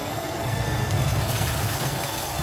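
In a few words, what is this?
vacuum cleaner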